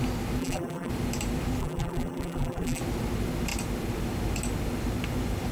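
Computer mouse button clicked about seven times, roughly a second apart, over a faint steady hum.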